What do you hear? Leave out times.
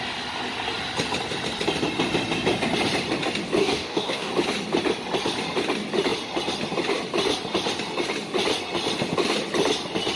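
Container freight train passing close at speed, its wagon wheels clattering rhythmically over the rail joints.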